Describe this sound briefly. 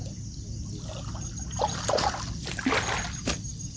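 A hooked rohu carp thrashing in the water.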